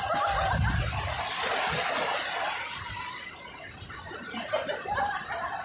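High-pitched laughter over breaking surf, with a wave washing in noisily about two seconds in, then more laughter near the end.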